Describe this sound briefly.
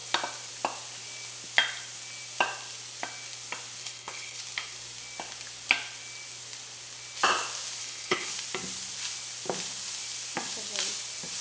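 Grated carrot sizzling in olive oil in a frying pan, with a wooden spoon knocking and scraping against the plate and the pan as the carrot is scraped in and stirred.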